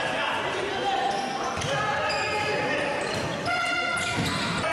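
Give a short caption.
Futsal ball being kicked and bouncing on a wooden indoor court during live play, with players shouting and spectators talking throughout, all echoing in a large sports hall.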